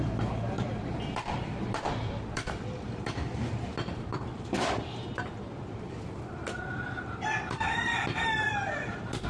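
Heavy cleaver chopping goat ribs on a wooden log block, a sharp knock every half second to second. About six and a half seconds in, a rooster crows once for about two seconds over the chopping.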